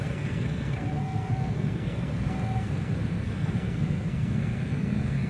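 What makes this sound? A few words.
crossing alarm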